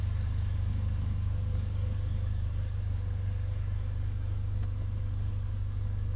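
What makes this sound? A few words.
car engine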